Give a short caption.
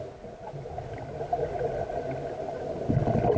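Scuba diver breathing through a regulator underwater: slow breath cycles, each a short hiss of inhaling through the demand valve and a long bubbling rush of exhaled air, three exhalations in all.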